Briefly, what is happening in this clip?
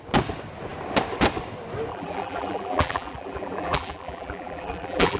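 Aerial firework shells bursting one after another.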